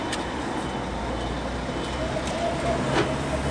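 Coach's diesel engine idling with a steady low hum, and a couple of sharp knocks of wooden crates being handled into the luggage hold.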